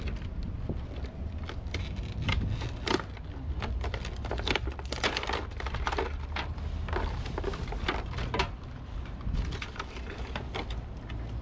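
Plastic packaging crinkling and crackling as it is torn open and handled, in a dense run of irregular sharp crackles that thickens in the middle, over a steady low rumble.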